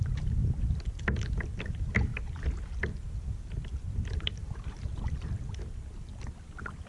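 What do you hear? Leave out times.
Water lapping and splashing irregularly against a paddled kayak's hull, over a low rumble of wind on the microphone.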